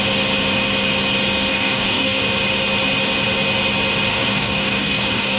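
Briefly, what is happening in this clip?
Steady hum of a robotic machine tool's spindle running, a low tone with a few fainter higher overtones over a background hiss.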